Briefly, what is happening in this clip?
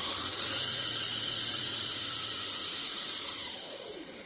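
Razor SX500 electric dirt bike on a 72-volt Electro & Company conversion kit, its motor and chain drive spinning the raised rear wheel at full throttle.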